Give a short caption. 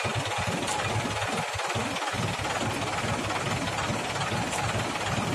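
Mahindra tractor's diesel engine running steadily at idle while its hydraulic tipping trailer is raised to dump a load of mud.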